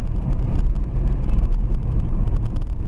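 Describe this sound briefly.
A car driving: a steady low rumble of engine and road noise that holds even throughout, with no impact or crash.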